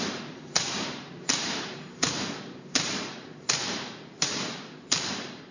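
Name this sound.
electric spark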